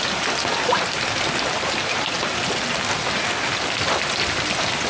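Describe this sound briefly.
Ash gourd leaf and lentil pakoras deep-frying in hot oil in a wok, with a dense, steady sizzle and crackle of bubbling oil.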